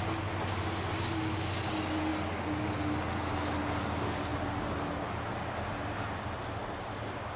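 Freight train rolling away on the track, the wheels of its rear covered hopper car rumbling over the rails with a low steady hum, a faint drawn-out tone in the first half, and the sound slowly fading toward the end.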